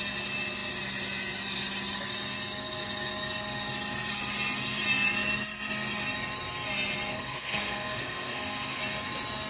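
Worn 12-volt Ametek DC air induction blower motor of a Nieco conveyor broiler running with a steady, high screaming whine over a harsh rushing noise. The sound means the motor is failing and close to dying.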